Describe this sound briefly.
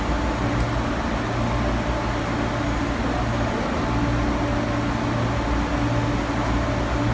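MTR East Rail Line MLR electric multiple unit standing at the platform, its onboard equipment giving a steady low hum.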